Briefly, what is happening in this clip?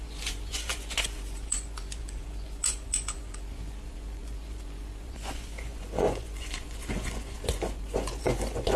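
Metal spoon clinking and scraping against a small glass jar as ingredients are spooned in.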